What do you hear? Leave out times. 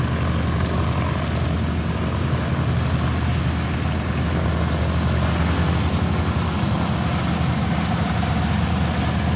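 Douglas C-47 transport's twin radial engines running steadily on the ground, propellers turning, a low, even drone.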